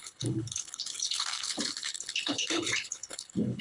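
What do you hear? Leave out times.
Hot frying oil crackling and dripping as fried spring rolls and samosas are lifted out of the pan with metal tongs onto a plate, in short irregular spurts.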